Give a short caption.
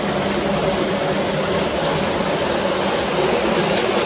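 Centuries-old water-powered stone mill running: the millstone turning and grinding maize with a steady rumble, with light ticks now and then.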